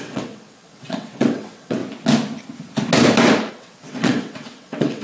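Plastic food storage box with a snap-on lid knocking and rattling as a cat paws and pushes at it, in a run of irregular knocks, the loudest a little after three seconds in.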